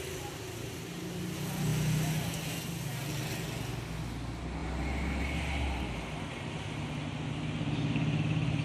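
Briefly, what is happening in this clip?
A steady low hum and background noise.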